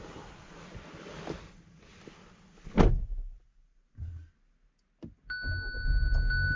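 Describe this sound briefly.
Car sounds: rustling and handling noise.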